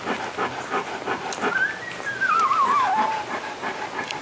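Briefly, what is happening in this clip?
Newborn puppies suckling at their mother, a continual run of quick little clicking suckling sounds.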